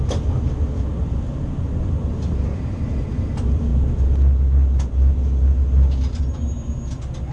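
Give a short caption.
Diesel railcar easing to a stop.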